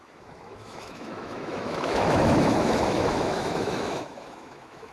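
Sea wave surging in over shoreline rocks, a rushing swell that builds for about two seconds, peaks, and cuts off abruptly about four seconds in.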